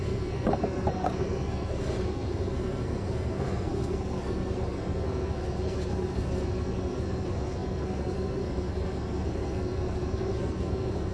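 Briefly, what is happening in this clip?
Caterpillar C13 ACERT diesel engine of a 2009 NABI 40-SFW transit bus, heard from the rear seat with its engine cooling fans running. It hums steadily.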